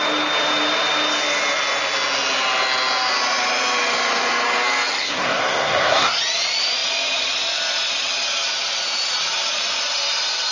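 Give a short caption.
Sliding compound miter saw crosscutting wooden boards.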